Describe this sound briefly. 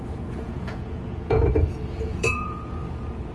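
A spoon clicking against a small glass while a thick sauce is mixed.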